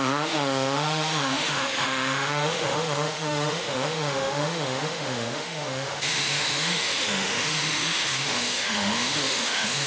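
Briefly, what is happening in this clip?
Two-stroke enduro dirt bike engines revving hard, the pitch swinging up and down again and again as the throttle is worked.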